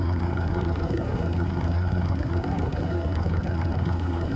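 A boat's motor running steadily: an even low rumble with a steady hum above it, unchanging throughout.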